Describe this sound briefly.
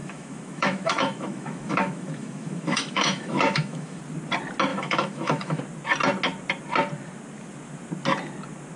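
Ratchet clicking in short bursts of rapid clicks, stroke after stroke, as the nut on a motorcycle main stand's pivot bolt is run on and tightened.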